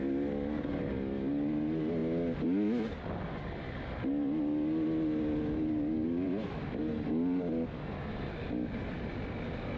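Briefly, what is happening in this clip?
Two-stroke 300 cc enduro motorcycle engine being ridden off-road, revving up and down with the throttle, its pitch rising and falling repeatedly.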